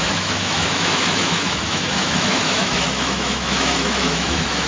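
Garden hose spray nozzle jetting water onto an aluminum boat hull, a steady hissing splash that comes on abruptly, rinsing off the hull cleaner.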